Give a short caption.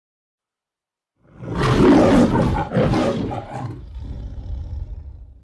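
Lion roaring, the MGM logo roar.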